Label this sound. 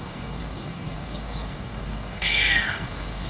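cat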